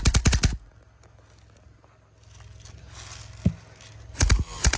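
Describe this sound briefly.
Homemade air-powered airsoft replica of a paintball marker, with a Polar Star engine, firing BBs in rapid strings of shots.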